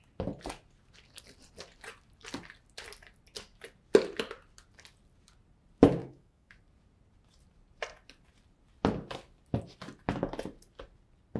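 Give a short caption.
Green slime being squashed under high-heel platform sandals: irregular squelching and crackling as the soles press, smear and lift off the sticky slime, with a few sharp knocks of the heel and platform sole on the laminate floor.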